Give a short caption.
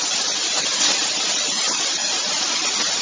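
The two spindles of an AKM1325-2 double-head CNC router running at high speed and carving wood together: a steady, loud, high whine-and-hiss of the cutting bits.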